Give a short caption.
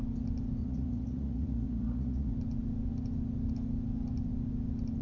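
A steady low hum throughout, with scattered faint computer-mouse clicks as frames are clicked through one by one.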